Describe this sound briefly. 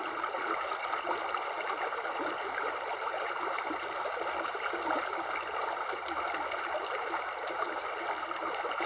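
Shallow river running over rocks: a steady babbling of water.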